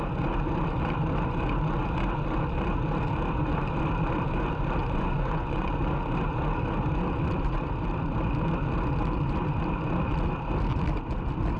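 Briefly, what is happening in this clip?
Steady wind rush and tyre road noise on a bike-mounted camera's microphone while riding a road bicycle at speed.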